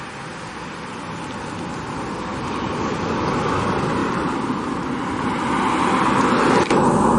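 The two rear-mounted Rolls-Royce BR710 turbofans of a Bombardier Global 6000 business jet at taxi power: a steady whine over the rush of jet noise. It grows louder as the jet turns and points its exhausts toward the listener, and it is loudest near the end. The sound cuts out for an instant about six and a half seconds in.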